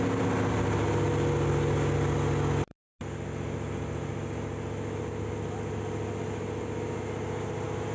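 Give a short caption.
Fishing boat's engine running steadily, loud and noisy.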